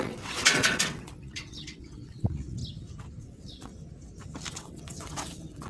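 Phone microphone scuffing and knocking against clothing as the phone is handled and carried, with a low steady hum underneath.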